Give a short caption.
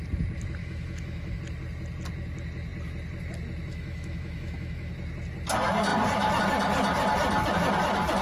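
John Deere 9420R tractor's diesel engine.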